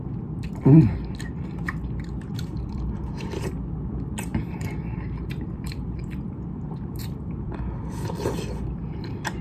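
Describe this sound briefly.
A person eating instant noodles with boiled eggs: scattered slurps and chewing.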